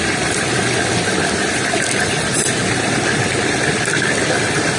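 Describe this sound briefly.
Waterfall water rushing steadily, with a few brief sharp clicks scattered through it.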